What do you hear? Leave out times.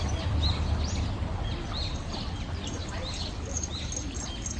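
Many small birds chirping, short high calls in quick succession, over a steady low background rumble.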